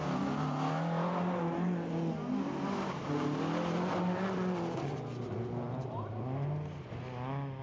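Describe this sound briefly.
Classic rally car engines revving hard on a dirt stage, the pitch climbing and dropping again and again through gear changes and lifts off the throttle.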